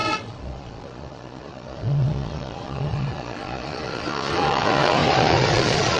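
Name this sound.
car horn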